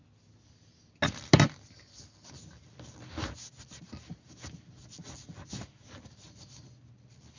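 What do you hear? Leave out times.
Irregular clicks, knocks and rubbing from a knife and a spring clamp being handled on a workbench, in clusters with short pauses between them.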